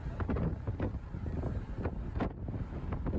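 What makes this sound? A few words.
wind noise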